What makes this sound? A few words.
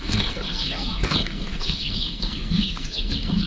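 bird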